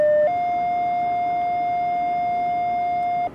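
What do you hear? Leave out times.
Two-tone sequential radio page from the Martin County Sheriff's dispatch, the call-up alert for Loogootee emergency units.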